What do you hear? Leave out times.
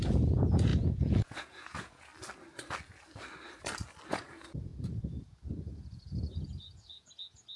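Footsteps crunching on a gravel track, with wind buffeting the microphone.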